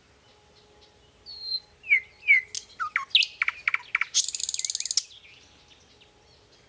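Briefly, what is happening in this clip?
Small bird chirping: quick high notes and short pitch glides that end in a fast buzzy trill. This happens in two bouts.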